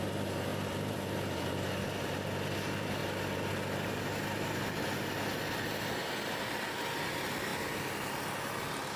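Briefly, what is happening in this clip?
Diesel engine of a Kubota DC70 combine converted to haul rice, running steadily as the tracked machine drives past on asphalt.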